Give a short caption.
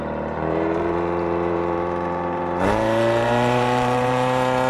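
Portable fire pump engine running hard as it drives water through the hose lines.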